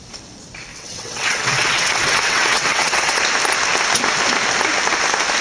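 An audience applauding, the clapping starting about one and a half seconds in and quickly swelling to full, steady applause.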